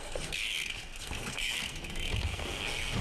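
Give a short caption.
A BMX bike on skatepark ramps. A few light clicks come first.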